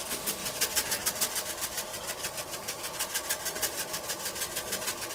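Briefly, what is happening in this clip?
Red-capped seasoning shaker shaken rapidly over a pot of stew.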